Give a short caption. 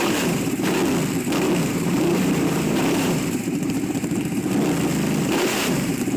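A methanol-fuelled 470-cubic-inch big-block Chevrolet V8 in a supermodified race car idles loudly through open header pipes.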